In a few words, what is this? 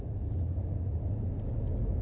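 truck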